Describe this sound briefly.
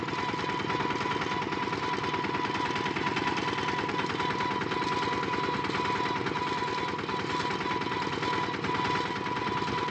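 Kubota RT-series single-cylinder diesel engine on a two-wheel walking tractor, running steadily at road speed while pulling a cart, with a fast, even chugging beat and a steady high whine running through it.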